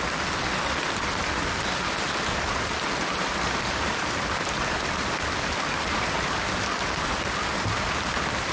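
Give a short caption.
Steady rain falling on forest foliage, an even hiss with scattered individual drops ticking.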